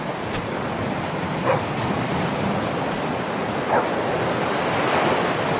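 Steady surf and wind noise on an open beach, with two short, faint dog barks, one a little under two seconds in and one about four seconds in.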